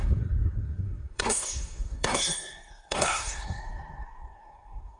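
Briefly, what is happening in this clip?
A SIG Sauer P226 Legion SAO 9mm pistol fired in quick strings of two to five shots, several dozen in all. Steel targets ring out with a sustained metallic ding after many of the hits.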